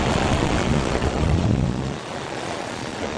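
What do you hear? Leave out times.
Wind rushing over the microphone, a loud steady noise.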